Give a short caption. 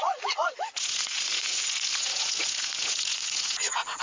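A dog whimpering in a quick run of short, rising-and-falling whines.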